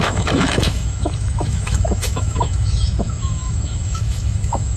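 Chickens clucking in short, scattered calls. The calls are loudest and most crowded in the first second, then come singly and more softly.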